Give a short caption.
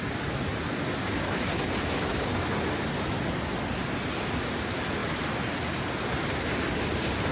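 Small waves breaking and washing up on a sandy shore.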